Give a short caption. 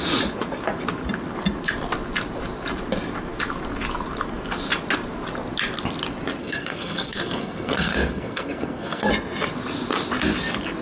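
Close-miked eating: noodles being slurped and chewed, with a metal spoon clinking and scraping irregularly on a stainless steel tray.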